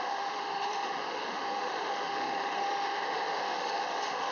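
Restaurant kitchen ventilation fans whirring steadily, with a constant mid-pitched whine over the rush of air.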